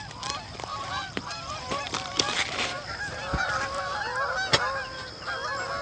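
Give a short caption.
A flock of birds calling, many short overlapping calls, with a few sharp knocks now and then.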